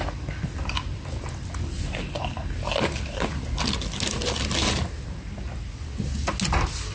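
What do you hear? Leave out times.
Goats biting and crunching raw carrot sticks, a string of crisp irregular crunches with a few sharp snaps.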